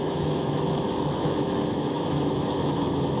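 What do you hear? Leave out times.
A Yamaha snowmobile's engine runs steadily under way, heard from the rider's seat.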